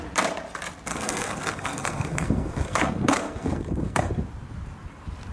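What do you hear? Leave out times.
Skateboard wheels rolling over rough asphalt, broken by several sharp clacks of the board: the tail popping and the deck and wheels slapping down during kickflip attempts.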